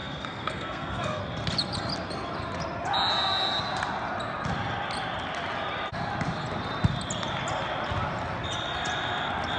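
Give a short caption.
Busy indoor volleyball hall: a steady din of players' and spectators' voices, with volleyballs being hit and bouncing as sharp knocks.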